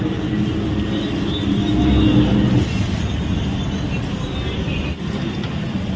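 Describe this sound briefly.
Steady roadside traffic noise.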